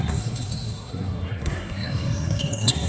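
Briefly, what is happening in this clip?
Basketball game in a sports hall: the ball bouncing on the hardwood court, short sneaker squeaks and players' voices, echoing in the hall.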